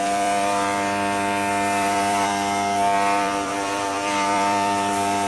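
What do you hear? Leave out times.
Corded electric hair clippers buzzing steadily as they shave a man's head. The buzz gets rougher in several short stretches as the blades pass through hair.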